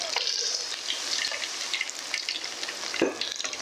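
Hot oil sizzling and crackling hard in a wok as coated chicken feet are dropped in and deep-fry. A single sharp knock comes near the end.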